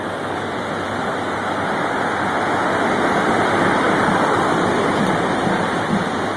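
Road traffic noise: a steady rush of passing vehicles that grows louder about three and a half to four and a half seconds in, as one passes close.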